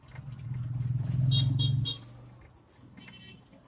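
A motor vehicle's engine passing by, swelling to a loud hum about a second in and dropping away just after two seconds, with three brief high-pitched bursts near its loudest point.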